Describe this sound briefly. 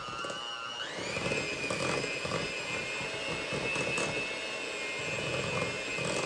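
Electric hand mixer running, its beaters churning through a thick mix of cream cheese and condensed milk.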